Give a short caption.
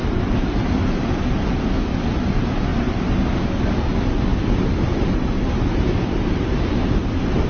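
Loud, steady rush of wind and engine noise inside a military transport plane's cabin with the jump door open, the slipstream buffeting the microphone.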